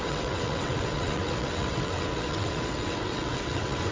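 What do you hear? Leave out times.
Probat Probatone P12 Series 2 12 kg drum coffee roaster running, a steady machine hum that does not change.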